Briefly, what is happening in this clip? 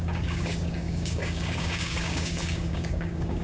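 Water trickling and splashing.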